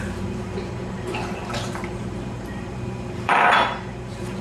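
A glass bowl clatters once, sharply and briefly, about three and a half seconds in, over quiet room sound.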